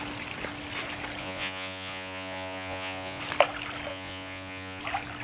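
Steady trickling and running of pool water, with a faint steady hum that starts just after the opening and a few light clicks of hoses being handled.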